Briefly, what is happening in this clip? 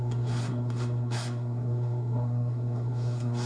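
Cordless drill with a half-inch twist bit boring into a wooden strip.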